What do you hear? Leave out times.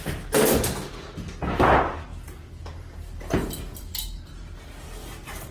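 Vinyl flooring planks being handled and laid on a subfloor: scattered clicks, taps and knocks.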